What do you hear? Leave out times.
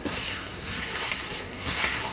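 Gloved hands squelching and slapping raw pork through a wet marinade in a stainless steel bowl. The sound is irregular and wet.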